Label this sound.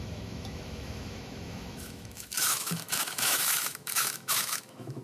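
plastic bag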